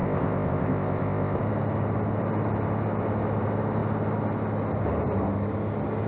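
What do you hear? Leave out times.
Caterpillar six-cylinder turbo diesel engine of a 1993 Rexworks Maxigrind 425G horizontal grinder, running steadily at a constant speed.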